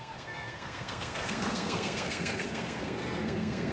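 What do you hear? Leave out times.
Steam locomotive's whistle.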